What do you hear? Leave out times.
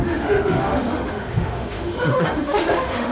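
Indistinct talking and chatter from a roomful of people, recorded on a phone in a large hall.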